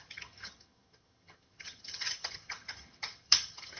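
Foil booster pack wrapper of Pokémon cards crinkling and crackling in short crisp bursts as it is handled and opened carefully. There is a brief lull about a second in, then the crinkling comes thicker.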